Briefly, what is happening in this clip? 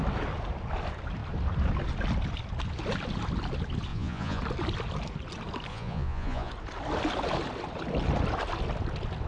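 Wind noise on the microphone over small surf waves washing up a sandy beach.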